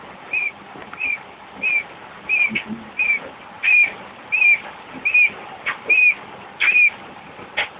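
Quail chicks peeping: a steady series of short, high peeps, about three every two seconds. There are a few faint clicks and a light knock near the end.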